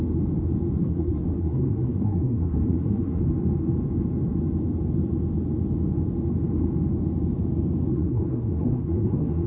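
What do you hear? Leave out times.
Airliner cabin noise in flight: a steady, deep rush of engines and airflow, with a faint steady hum above it.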